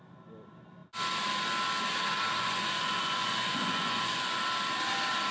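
A machine's steady running noise with a constant whine, cutting in suddenly about a second in.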